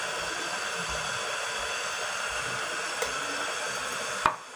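Steady hissing from the pot of goat meat and masala cooking on the gas stove, cut off suddenly with a click about four and a half seconds in.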